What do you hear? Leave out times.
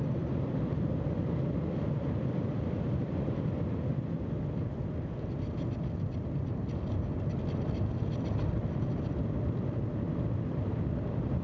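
Air rushing over a model airplane and its onboard camera as it glides with its motor throttled back.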